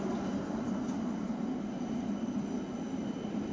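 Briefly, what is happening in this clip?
Electric city tram running on its street rails close by: a steady rolling rumble with a faint high whine over it.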